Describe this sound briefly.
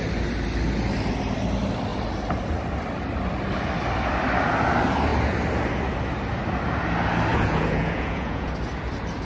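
Car traffic on a city street: about five vehicles pass one after another, each swelling and fading as it goes by, over a steady low traffic rumble.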